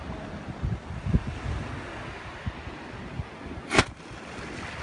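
Sand Blaster compressed-air bait cannon firing: one sharp, loud blast of released air about three and a half seconds in, launching the frozen bait. Surf wash and wind on the microphone run underneath.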